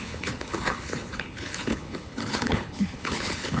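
Long fingernails and hands scraping and tapping on a cardboard box while trying to pry its flap open, with scattered small clicks and a sharper tap about two-thirds of the way through.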